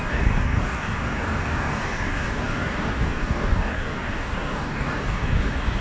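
Steady outdoor city rumble of road traffic, with low gusts of wind buffeting the microphone about half a second in and again a few times later.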